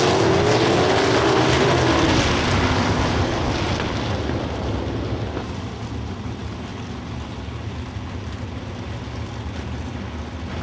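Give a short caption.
A pack of sprint car engines running as the field passes on a dirt oval.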